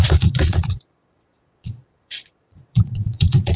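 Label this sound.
keyboard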